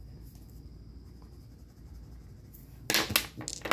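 A pair of dice rolled onto a hard tabletop, clattering in a quick run of clicks for about a second near the end. Before that, only quiet room tone with a faint steady high whine.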